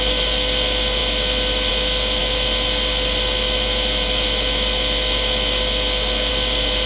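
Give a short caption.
Steady electrical mains hum with several constant high whining tones over a hiss, unchanging the whole time.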